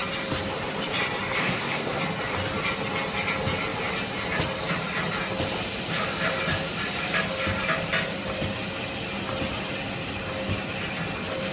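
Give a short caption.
Semi-automatic band saw toilet paper roll cutting machine running with a steady hiss.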